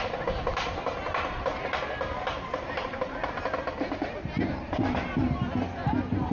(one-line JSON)
{"title": "Washington Park, South Doctor Martin Luther King Junior Drive, Chicago, IL, USA - drums at end of parade route", "date": "2013-08-10 15:15:00", "description": "Walking the after the Bud Biliken Day parade. Listening to the drums of high school students.", "latitude": "41.79", "longitude": "-87.61", "altitude": "185", "timezone": "America/Chicago"}